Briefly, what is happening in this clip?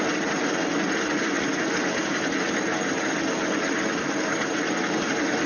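Piper PA-46-500TP Meridian's Pratt & Whitney PT6A turboprop running steadily.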